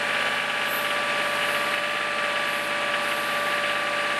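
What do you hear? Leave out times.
Kubota tractor's diesel engine running steadily while its backhoe digs and curls up a bucket of dirt.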